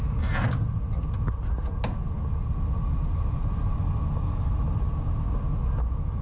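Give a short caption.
The van's engine idles with a steady low rumble.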